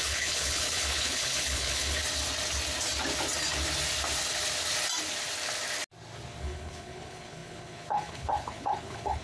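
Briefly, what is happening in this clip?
Food frying and sizzling in a pan.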